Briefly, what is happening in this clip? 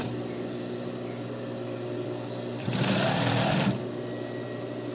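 Morita Special 547 zigzag sewing machine stitching a test seam through denim after being threaded.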